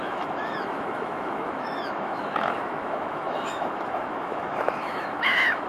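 Waterbirds calling now and then, short harsh calls from black-headed gulls and ducks, over a steady background hiss. One call a little after the middle stands out louder than the rest.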